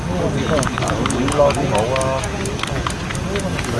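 Indistinct background voices talking, with a few light clicks and taps scattered through it.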